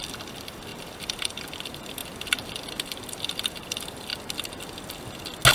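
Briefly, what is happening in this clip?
Underwater crackle of ticks and clicks.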